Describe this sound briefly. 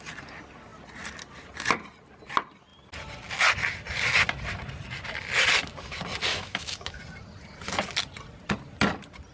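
Cleaver striking a wooden chopping block while cutting fresh bamboo shoots, irregular sharp knocks, mixed with the rasping tear of the shoots' husks being peeled off by hand.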